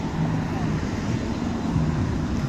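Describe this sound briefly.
A car's engine running at low speed as the car rolls slowly away, over a steady wash of outdoor noise.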